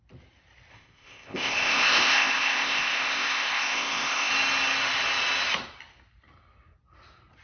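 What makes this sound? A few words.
power drill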